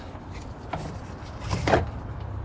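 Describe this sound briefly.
Scattered light clicks and knocks of parts and fittings being handled by hand in a UTV engine bay during reassembly, over a low steady hum.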